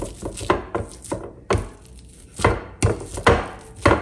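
Plastic potato masher pressing a boiled potato into a purée on a glass plate, knocking down through the potato onto the plate about seven times, roughly every half second.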